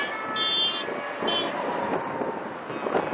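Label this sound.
fire engine siren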